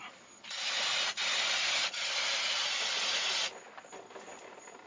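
Aerosol can of brake cleaner spraying onto the transfer case housing: a steady hiss lasting about three seconds, broken twice by a momentary catch, then cut off.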